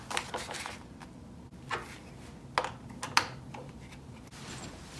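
A handful of light, irregular clicks and taps from an aluminum ice-auger adapter being handled, fitted and tightened into a drill plate.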